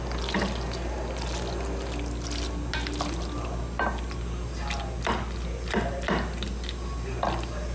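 A wooden spoon scraping and tapping against a bowl as thick cheese sauce is scraped out onto macaroni, with several sharp taps in the middle.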